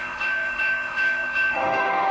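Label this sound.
freight train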